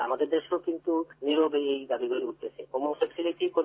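Speech only: a voice talking in Bengali with hardly a pause, over a faint steady low hum.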